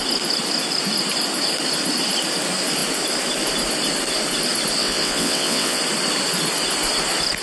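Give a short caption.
Crickets chirping steadily in a fast pulsing trill.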